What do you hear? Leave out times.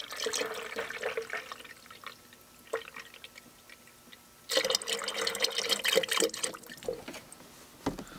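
Dex-Cool antifreeze glugging out of a plastic jug into a truck's coolant reservoir, a rapid run of gulps as air bubbles back into the jug.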